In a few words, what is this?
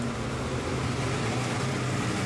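vehicle engine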